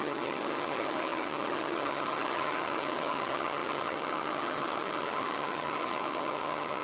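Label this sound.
engine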